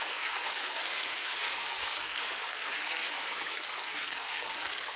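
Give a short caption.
Small forest creek babbling and trickling steadily, with a few sharp clicks now and then.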